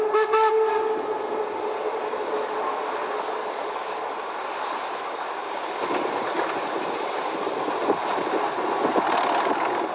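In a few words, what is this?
steam train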